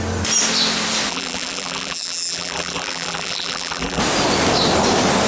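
Steady rain with a low roll of thunder that swells about four seconds in, and birds chirping a few times, most loudly about two seconds in.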